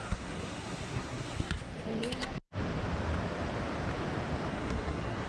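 Steady rush of flowing water, an even hiss-like roar that cuts out for an instant about halfway through, with a few faint clicks and snatches of voices just before the break.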